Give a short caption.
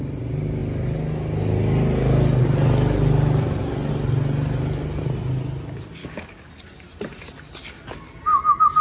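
A motor vehicle passing by.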